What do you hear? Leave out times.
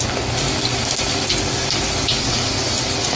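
Egg-and-breadcrumb-coated potato chops (aloo chop) deep-frying in hot oil in a karahi: a steady sizzle with frequent small crackling pops.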